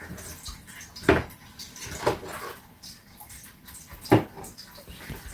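Cardboard Lego set box being pawed and pushed by a cat, giving a few sharp knocks and rattles, the two loudest about a second and a half and four seconds in.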